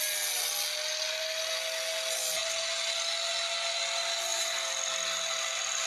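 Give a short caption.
Handheld angle grinder running steadily while grinding the rough burrs off the edge of a fiberglass part: a continuous motor whine over grinding hiss, its pitch dipping slightly a few times.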